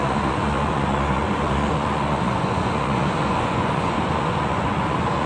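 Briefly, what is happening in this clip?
Steady low engine rumble under a constant hiss, holding an even level without any rise or fall.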